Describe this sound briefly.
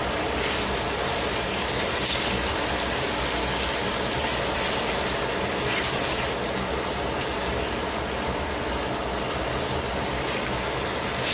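Chicken pieces frying in oil in a stainless steel pan: a steady sizzle with scattered pops and crackles while tongs turn the pieces.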